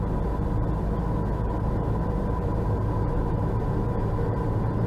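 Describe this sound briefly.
Steady in-cabin road and tyre noise from a car driving at about 40 km/h on a snow-covered road, a continuous low rumble with a faint steady high tone running through it.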